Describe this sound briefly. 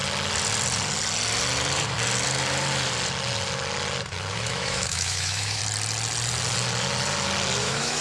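Demolition derby car engines revving up and down again and again over a dense, steady wash of noise.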